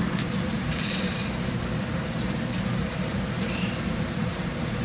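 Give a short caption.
Fish sizzling as it grills over a coal-briquette fire, with scattered crackles over a steady low hum. It gets louder a little past the two-thirds mark.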